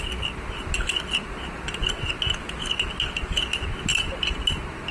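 Metal spoon stirring salt into water in a ceramic mug, clinking against the inside of the mug over and over, each tap with a brief ring, to dissolve the salt.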